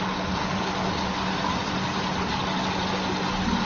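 Aquarium air pumps and filters running in a fish room: a steady hum with a constant low tone over an even hiss of moving air and water.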